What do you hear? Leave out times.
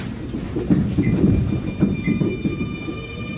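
Nankai 9000 series electric train's VVVF inverter and traction motors under power.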